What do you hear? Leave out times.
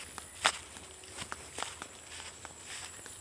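Footsteps crunching through dry sugarcane leaf litter and grass, with irregular crackles and rustles of leaves brushed aside.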